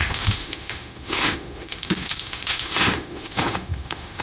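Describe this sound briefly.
Thick white fluffy slime being squeezed, pressed and poked by hand, giving irregular crackling and crinkling pops in short clusters.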